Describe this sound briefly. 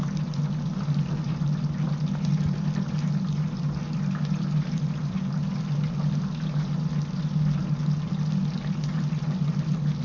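Chicken pieces deep-frying in a commercial stainless-steel fryer, the hot oil bubbling and crackling steadily over a steady low machine hum.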